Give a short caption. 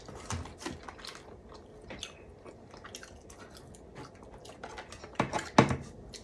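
Close-miked chewing of a soft, bready coconut pretzel: a steady run of small, wet mouth clicks.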